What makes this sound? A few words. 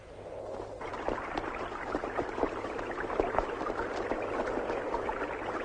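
crackling noise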